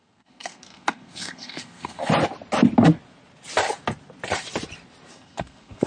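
A MacBook being shut and slipped into a canvas tote bag: fabric rustling and light handling knocks, the loudest knock about two and a half seconds in.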